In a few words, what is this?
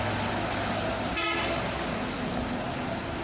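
truck engine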